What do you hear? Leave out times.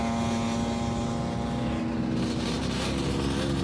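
Vintage racing snowmobile's two-stroke engine idling.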